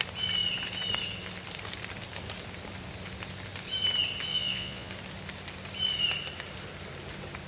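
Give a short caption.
Steady high-pitched drone of woodland insects.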